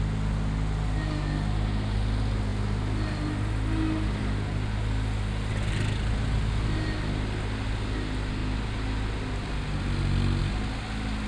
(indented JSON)
{
  "title": "cologne, antwerpenerstr, ferngest.gabelstabler",
  "date": "2008-06-26 17:51:00",
  "description": "ferngesteuerter gabelstabler auf strasse abladend, mittags\nsoundmap nrw - social ambiences - sound in public spaces - in & outdoor nearfield recordings",
  "latitude": "50.94",
  "longitude": "6.94",
  "altitude": "58",
  "timezone": "Europe/Berlin"
}